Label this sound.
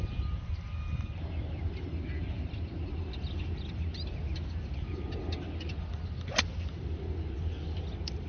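golf club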